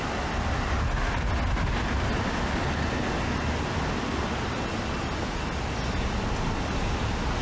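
Steady road traffic noise on a city street, a low rumble and hiss of passing cars and buses, swelling slightly about one and a half seconds in, with some wind on the microphone.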